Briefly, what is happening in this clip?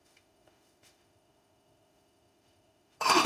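A spoon knocks and scrapes in an enamelled steel pot in a quick run of short strokes.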